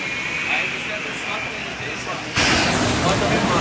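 City street noise with traffic and background voices; about two and a half seconds in, a louder rushing noise starts suddenly and keeps on.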